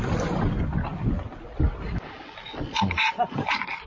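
Wind and water noise on a small boat drifting at sea, easing after about two seconds, then a few sharp clicks and knocks about three seconds in.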